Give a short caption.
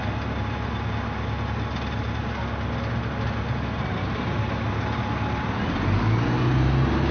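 Street traffic: cars and a pickup truck drive past close by over a steady low engine hum, with voices in the background.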